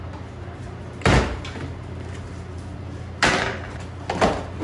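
Hard things set down on a work table: a loud knock about a second in, then lighter knocks near the end, as a plastic tub of chainsaw sharpening tools is put down beside the saws. A faint steady low hum lies underneath.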